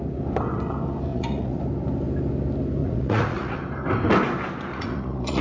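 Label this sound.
jackhammer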